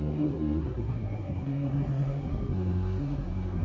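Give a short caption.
Motorcycle engine running under way.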